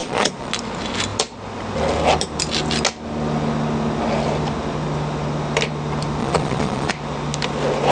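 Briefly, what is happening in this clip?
A fingerboard being ridden and flipped on a tabletop: irregular sharp clacks of the little deck popping and landing.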